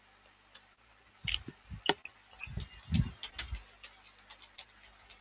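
Computer keyboard typing: quiet, irregular keystrokes, densest in the middle, thinning to a few scattered taps near the end.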